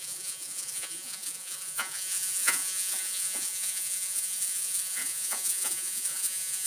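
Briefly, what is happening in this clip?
Chopped onions and green chillies sizzling in hot oil in a non-stick frying pan, with scattered clinks and scrapes of a steel spoon stirring them.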